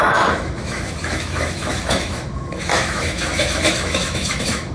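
A sharp clack at the start as a glass measuring cup is set down on a stone counter, then a metal utensil stirring and scraping grated pecorino romano and pasta water in a ceramic bowl with a run of quick strokes, working it into a creamy paste.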